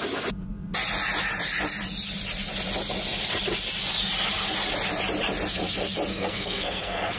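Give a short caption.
Pressure washer jet hissing steadily as it blasts caked dust off a plastic vacuum-cleaner housing.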